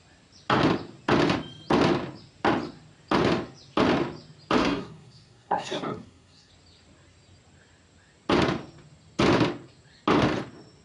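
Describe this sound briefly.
Meat cleaver chopping a fish on a wooden chopping board.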